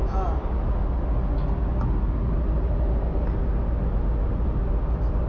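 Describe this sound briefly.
Steady, loud rumble and hum of a ship's running engines carried up the exhaust uptakes inside the funnel casing, with a few sharp metallic clicks over it.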